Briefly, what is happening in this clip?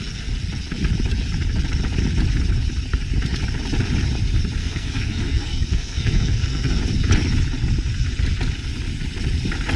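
Mountain bike rolling fast down a dirt and rock trail: wind rushing over the camera microphone and the tyres crunching over the ground, with scattered knocks and rattles of the bike over bumps.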